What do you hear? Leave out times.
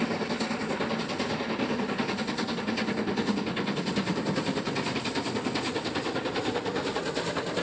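LNER K1 class 2-6-0 steam locomotive hauling a train of coaches.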